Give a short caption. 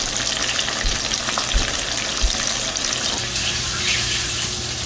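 Floured snapper pieces frying in oil in a pan: a steady sizzle with small scattered pops and crackles.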